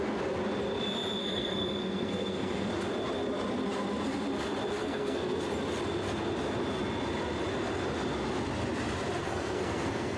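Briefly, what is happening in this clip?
Loaded open hopper cars of a CSX rock train rolling past: a steady loud rumble and clatter of steel wheels on rail.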